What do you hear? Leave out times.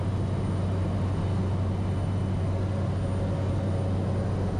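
Cessna 208 Grand Caravan's single PT6A turboprop engine and propeller running steadily in flight, heard from inside the cockpit as a loud, even drone with a deep propeller hum, on the descent to land.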